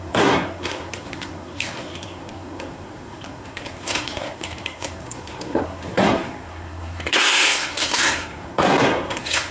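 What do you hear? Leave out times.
Clear packing tape being pulled off the roll and torn in repeated short rips as it is wrapped around PVC slugs and elbow fittings, with small clicks and taps of the plastic parts being handled between rips.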